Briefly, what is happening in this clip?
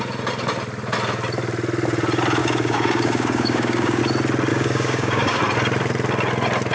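ATV engine running close up while riding along a forest trail.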